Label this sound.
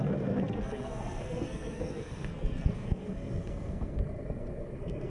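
water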